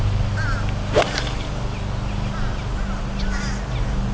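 A single sharp click of an 8-iron striking a golf ball off the tee, about a second in; the golfer calls it a really poorly hit shot. Faint bird chirps sound in the background.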